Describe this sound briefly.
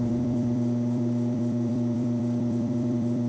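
Vulcan motorized safe lift raising a floor safe.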